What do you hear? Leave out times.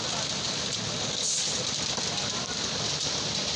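Drum concrete mixer running, with stone and concrete churning in its rotating drum: a steady rushing noise with occasional knocks.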